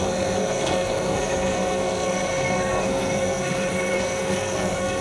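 Packing-peanut production machinery running steadily: electric motors and a belt-driven stainless-steel unit making a constant hum with a steady higher whine, and a few faint ticks.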